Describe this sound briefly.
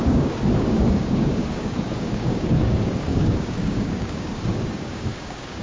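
Thunderstorm.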